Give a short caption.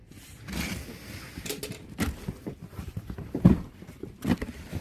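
Box cutter slicing through packing tape on cardboard boxes, with tape tearing and cardboard flaps scraping and rustling as the boxes are pulled open: a run of uneven scrapes and sharp clicks.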